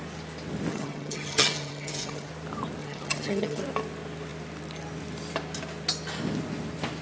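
Serving spoons and plates clinking against stainless steel chafing dishes at a buffet, a handful of scattered clinks over a steady low hum.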